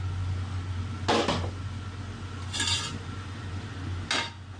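Metal cookware moved on a gas stovetop: a metal pot lifted off the burner and a cast-iron dosa tawa set down in its place. There are three clanks, about a second and a half apart, over a steady low hum.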